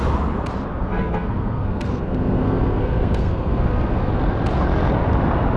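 A car driving at road speed: steady road and tyre noise with wind rumbling on the microphone.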